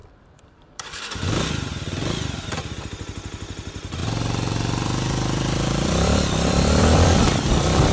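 Motorcycle engine heard from a phone mounted at the rear of the bike. It starts abruptly about a second in and runs unevenly, then a little after halfway it steps up and revs, its pitch rising as the bike pulls away.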